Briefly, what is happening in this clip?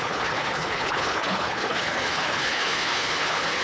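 Small sea wavelets lapping over sand and rocks at the waterline: a steady wash with a few light splashes.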